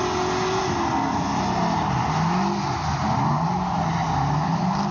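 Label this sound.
drift car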